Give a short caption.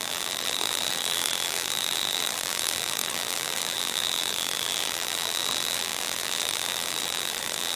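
Field insects trilling steadily at a high pitch in short runs.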